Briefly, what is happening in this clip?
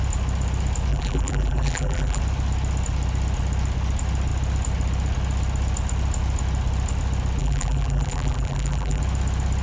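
A steady low hum with a faint high-pitched whine above it, unchanging throughout.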